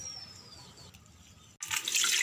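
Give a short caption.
Water splashing and pouring in a steel pot as freshly picked leafy greens are tipped in and washed, in a few loud bursts with quieter stirring between.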